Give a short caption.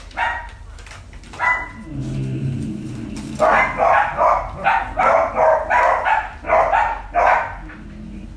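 A dog barking: a few single barks.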